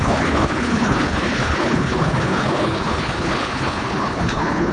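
Steady hum and hiss of room noise in a model railway hall, with no distinct events standing out.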